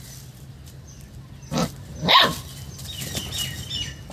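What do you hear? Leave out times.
Puppy barking.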